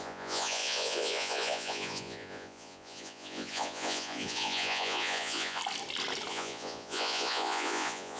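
Chenille wash mitt sloshed in a bucket of no-rinse wash solution, then squeezed out near the end, water streaming and splashing back into the bucket. The loudest splashing comes about half a second in and again as the mitt is wrung out.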